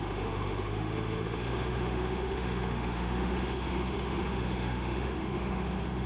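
Sonalika DI 750 III tractor's diesel engine running at a steady speed under load, towing a trailer through deep mud.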